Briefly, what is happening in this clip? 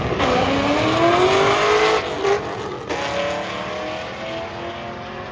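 Drag car accelerating hard down the strip.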